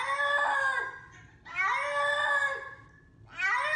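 Wet cat yowling loudly in protest at being bathed: three long drawn-out yowls, each rising then falling in pitch, with short pauses between.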